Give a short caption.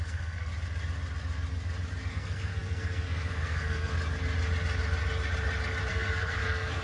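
Amtrak passenger train of bilevel Superliner cars rolling past, steel wheels on the rails making a steady low rumble.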